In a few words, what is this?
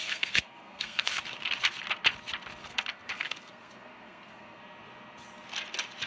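rustling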